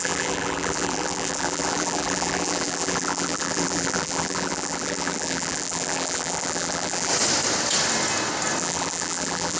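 Machinery running steadily, with a constant fine clatter over a running noise.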